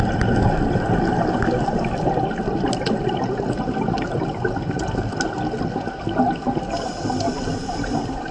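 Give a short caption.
Underwater sound of scuba diving: regulator breathing and exhaled bubbles gurgling and rumbling steadily.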